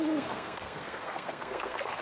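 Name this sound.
hoot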